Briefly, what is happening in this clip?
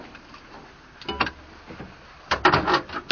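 Irregular knocks and clanks of kit, rifles and bodies against the metal interior of an OT-90 armoured personnel carrier's troop compartment.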